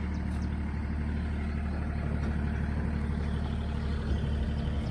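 Kubota L4018 tractor's diesel engine running steadily as the tractor climbs a steep dirt track under load.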